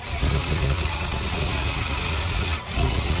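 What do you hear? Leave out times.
Cordless drill spinning a rubber eraser wheel against a car's lower door, scrubbing off double-sided adhesive tape residue.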